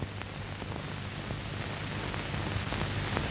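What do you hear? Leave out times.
Hiss and crackle of an old film soundtrack, with a low steady hum and scattered clicks, growing steadily louder.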